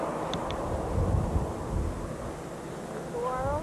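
Low rumble of wind on the microphone, with two faint ticks about half a second in and a short rising voice-like call near the end.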